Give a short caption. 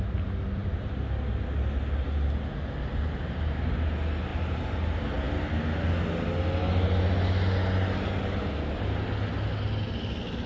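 Road vehicle noise.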